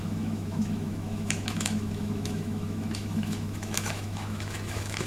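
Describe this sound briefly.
Plastic wrapper of a packet of digestive biscuits crinkling in scattered sharp crackles as an African grey parrot pulls at it with its beak, over a steady low hum.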